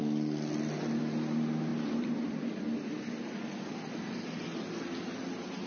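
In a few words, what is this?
engine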